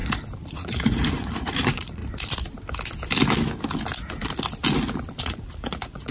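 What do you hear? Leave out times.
Fingers crushing and snapping thin, crunchy flakes of shaved green soap, a dense, irregular run of small crisp crackles and snaps.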